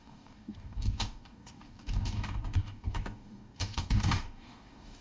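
Typing on a computer keyboard: three short bursts of keystrokes with pauses between, the last burst, about three-quarters of the way through, the loudest.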